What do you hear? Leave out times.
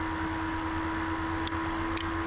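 A few faint, short computer mouse clicks over a steady low electrical hum.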